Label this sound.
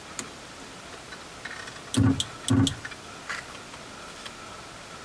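spot welder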